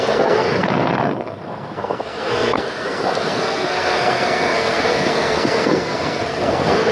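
Suzuki Hayabusa's inline-four engine rising in revs and easing off in tight, low-speed manoeuvring, with wind rustling on the microphone. A few sharp knocks come about a second in and near three seconds.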